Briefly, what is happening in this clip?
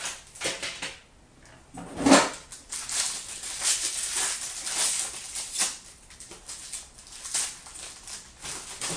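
Cardboard packaging and trading cards being handled: irregular taps, clicks and sliding scrapes as a card box is opened and the cards are pulled out and sorted.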